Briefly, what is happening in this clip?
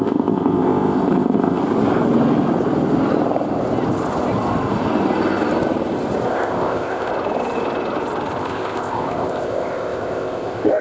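Westland Wildcat (AW159) helicopters in display flight: steady rotor and turboshaft engine noise.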